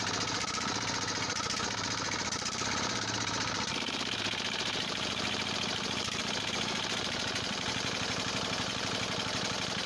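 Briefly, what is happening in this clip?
Small F170 single-cylinder diesel engine running with a steady, rapid diesel knock.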